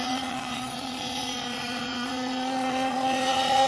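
Small nitro glow engine of an RC truggy running at a steady high rev as it drives, its pitch creeping slightly higher and growing a little louder toward the end.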